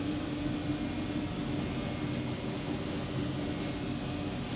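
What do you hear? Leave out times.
Steady machinery hum with a strong low drone and a haze of fan-like noise, unchanging throughout.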